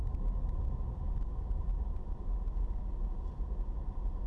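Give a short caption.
Engine and road noise heard from inside a moving car: a steady low rumble with a faint hum.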